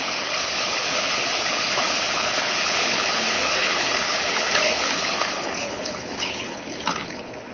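Coconut milk pouring from a carton into an aluminium pot of cooking vegetables: a steady liquid pour that tails off about five and a half seconds in, followed by a single light knock near the end.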